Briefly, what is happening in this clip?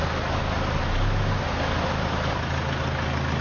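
A four-wheel-drive vehicle's engine running steadily with a low hum.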